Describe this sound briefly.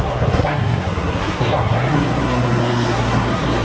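Motor vehicle engines running in slow, congested street traffic, heard from a small motorbike.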